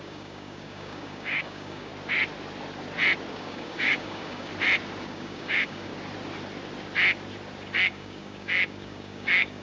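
A duck quacking in a steady series of about ten short quacks, roughly one a second, starting about a second in, over a steady low hum.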